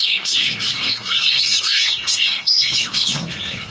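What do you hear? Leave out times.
A flock of caged parrots chirping and squawking, many short high calls overlapping without pause.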